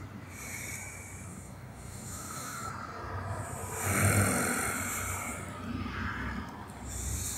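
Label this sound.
breathing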